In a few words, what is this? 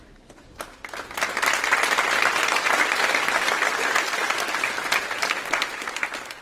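applause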